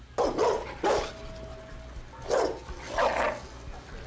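A dog barking about five times in short, separate barks, on the soundtrack of a TV episode.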